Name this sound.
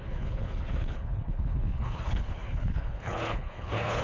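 truck engine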